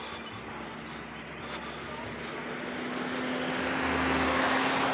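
Engine of a small motorized shuttle vehicle running as it comes down a dirt hill road, a steady drone that grows louder over the last few seconds as it approaches.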